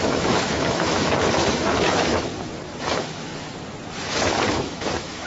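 Rustling swish of a heavy, many-tiered cotton patchwork skirt being swung and twirled: a run of swishes over the first couple of seconds, then shorter swishes about three and four and a half seconds in.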